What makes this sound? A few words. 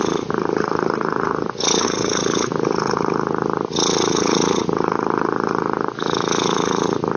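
cat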